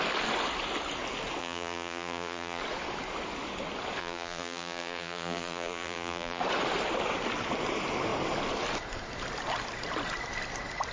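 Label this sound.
ocean waves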